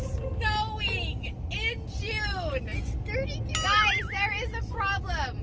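Excited, high-pitched voices calling out throughout, over the steady low road rumble inside a moving car.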